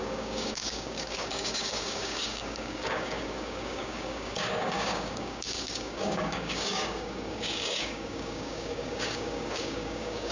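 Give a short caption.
Locking pliers clamped on a bolt of a snowblower's steel scraper bar, worked by hand: metal scraping and clanking as the bolt is loosened.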